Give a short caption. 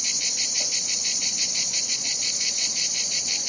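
Cicada calling.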